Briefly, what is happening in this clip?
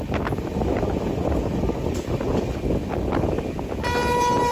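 Moving passenger train, a steady rumble of wheels on rail.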